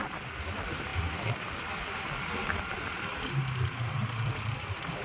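A motorcycle riding along the road: steady engine and road noise mixed with wind.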